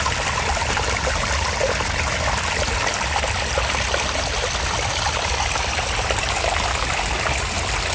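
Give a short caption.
Small forest creek splashing and trickling over a low rock step, a steady rush of water.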